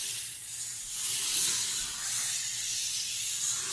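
Felt-tip Sharpie marker drawing long strokes on paper: a faint, soft hissing scratch that swells and fades as each line is drawn.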